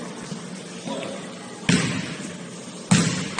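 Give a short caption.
A basketball bouncing on a hard court floor.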